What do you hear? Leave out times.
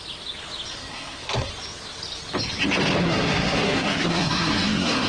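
A few light clicks.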